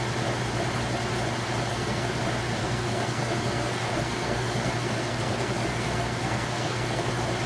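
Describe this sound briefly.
Kenmore 70 series direct drive top-load washer in its rinse spin: the motor and spinning basket give a steady, unchanging hum with a strong low drone.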